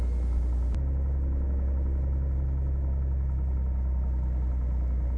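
Piper single-engine aircraft's six-cylinder piston engine running at low taxi power, a steady low drone heard from inside the cockpit, with a slight shift in tone about half a second in.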